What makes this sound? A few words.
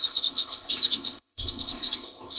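chirping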